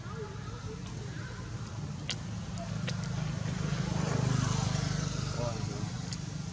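A motor vehicle's engine drone that grows louder toward the middle and then fades, as a vehicle passing by, with faint voices in the background and two sharp clicks.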